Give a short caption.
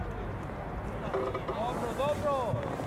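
Football pitch sound.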